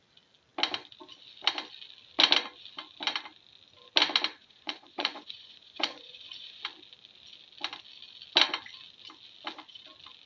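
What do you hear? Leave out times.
Shallots frying in shallow hot oil in a pan: a steady high sizzle with irregular sharp pops and crackles of spitting oil.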